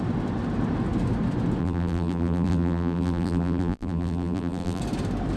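Motorhome's 2.8-litre engine and tyre noise heard from inside the cab while driving, a steady low rumble that breaks off for an instant about four seconds in.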